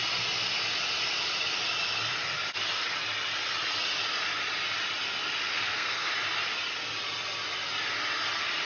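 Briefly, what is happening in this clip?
Handheld hair dryer blowing steadily while drying hair, a continuous rush of air that swells and eases slightly in places.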